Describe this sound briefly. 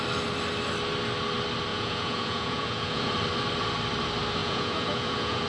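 Sawmill band saw running steadily with a constant hum as its blade rips lengthwise through a hardwood log fed along the table.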